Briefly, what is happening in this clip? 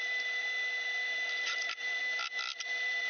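A steady mechanical drone with several constant high whining tones, like a workshop machine running, with a few knocks and clunks as plywood panels are handled on the bench.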